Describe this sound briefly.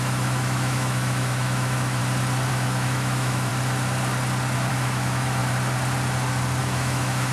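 Concrete mixer truck's diesel engine running steadily to turn the drum while it discharges concrete down the chute.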